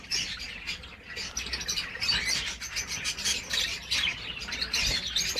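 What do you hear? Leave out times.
African lovebirds chirping and chattering continuously in their breeding cages: shrill, overlapping high-pitched calls with sharp squeaks, many birds at once.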